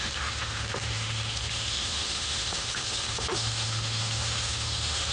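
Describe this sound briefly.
Steak frying in oil in a non-stick pan on a portable gas stove: a steady sizzling hiss throughout, with a few brief clicks of utensils against the pan.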